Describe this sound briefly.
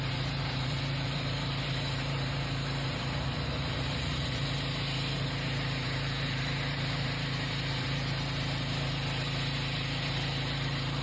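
Steady low mechanical hum of a running motor or engine, unbroken and even in level.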